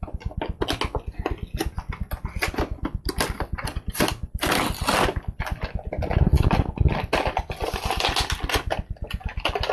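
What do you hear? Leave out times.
Toy packaging being handled and opened: irregular clicks and taps with several longer stretches of rustling.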